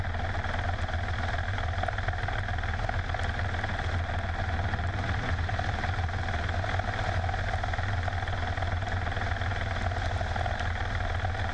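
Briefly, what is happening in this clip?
Mil Mi-24 attack helicopter's turboshaft engines and rotor running in flight: a steady, unbroken deep drone with a hum above it.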